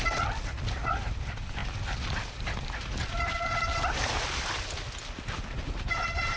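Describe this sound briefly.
Loud rushing and buffeting from a harness camera on a running dog, with scattered knocks. High squeals cut through it.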